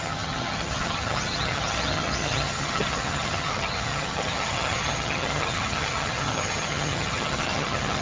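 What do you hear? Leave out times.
Steady rush of running water, as from a stream or water channel.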